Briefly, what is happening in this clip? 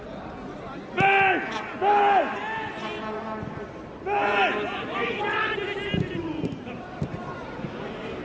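Men's voices over football-stadium ambience.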